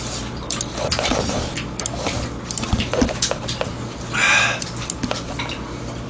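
Scattered light clicks and taps over a low steady hum, with a brief rustle about four and a half seconds in.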